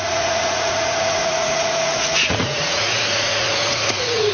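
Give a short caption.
Kärcher VC 2 vacuum cleaner running at full suction with its hose nozzle sealed onto the top of a one-litre bottle in a lift test. The motor's whine rises as it comes up to speed and holds steady over a loud rush of air.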